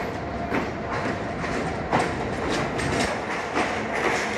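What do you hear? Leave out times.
Passenger train coaches rolling slowly past, their steel wheels clicking over the rail joints.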